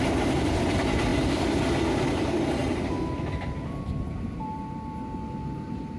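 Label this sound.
train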